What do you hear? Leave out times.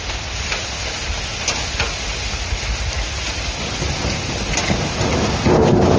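Steady rain with scattered sharp drips.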